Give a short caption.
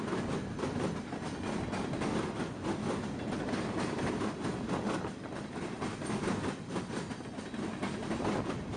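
Freight train gondola cars rolling past, a steady rumble of steel wheels on rail with frequent clacks.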